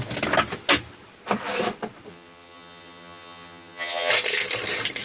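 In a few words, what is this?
water pouring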